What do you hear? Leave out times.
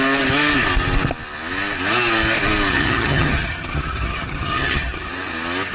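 Enduro dirt bike engine revving up and down again and again under changing throttle, with a few sharp knocks from the bike jolting over rough ground.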